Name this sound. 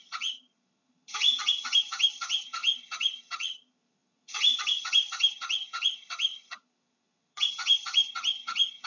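marmot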